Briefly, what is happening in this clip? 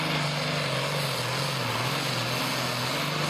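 Turbocharged diesel engine of a Pro Farm class Ford pulling tractor running at full power while dragging a weight-transfer sled.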